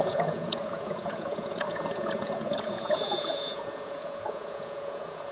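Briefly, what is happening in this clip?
Underwater sound of a scuba diver breathing through a regulator.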